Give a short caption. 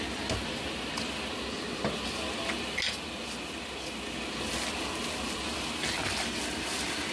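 A plastic-gloved hand mixing cucumber strips by hand in a plastic bowl of red pepper-paste seasoning: wet squelching and rustling of the glove against the sauce, over a steady background noise.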